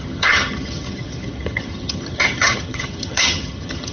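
Hard plastic clicking and crackling as a Mini Brands plastic capsule is worked open by hand: one sharp click about half a second in, then a few shorter ones in the second half.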